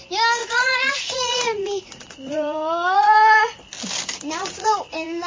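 A young girl singing unaccompanied, in long held notes, one of them rising steadily in pitch near the middle, followed by a brief noisy breath-like burst and shorter sung syllables.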